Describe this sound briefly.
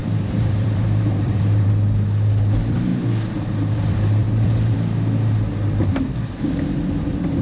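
Motorboat engine running steadily under way while trolling, over water rushing along the hull and wind on the microphone.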